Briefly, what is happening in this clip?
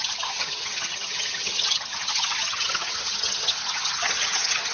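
Water from a pull-out sink sprayer running over a shaved scalp and splashing into a shampoo basin: a steady spray with small irregular splashes.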